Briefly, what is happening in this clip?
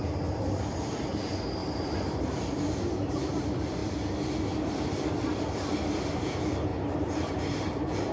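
Inside an MTR M-Train metro car running through a tunnel: steady rumble of wheels on rail and running gear, with a constant hum and faint high-pitched wheel squeal.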